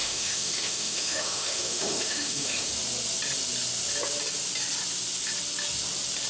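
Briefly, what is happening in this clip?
Fried rice sizzling on a hot teppanyaki griddle, steady hissing throughout, with metal spatulas scraping and tapping against the plate as the rice is stirred and turned.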